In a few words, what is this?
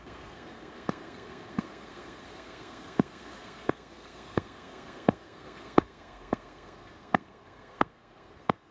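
wood knocking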